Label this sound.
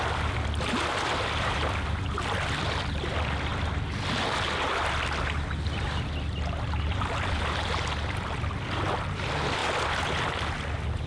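lake waves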